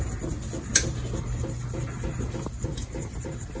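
Salt shaker shaken over a saucepan of pesto: a soft, rapid, even patter of shaking, with a sharp click about a second in.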